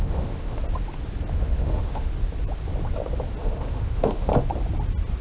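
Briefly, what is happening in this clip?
Steady low rumble of wind and water around a small skiff, with scattered small knocks and rustles as a soft bag is handled in the boat.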